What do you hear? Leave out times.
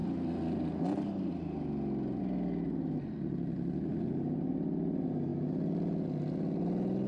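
Subaru's turbocharged flat-four engine heard from inside the cabin, revs climbing and falling back again and again while held under about 4,500 rpm during break-in of a new engine. Several short breaks in the pitch come between the climbs.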